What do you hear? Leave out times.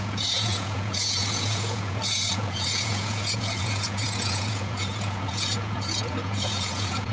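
Small electric wood lathe running with a steady motor hum.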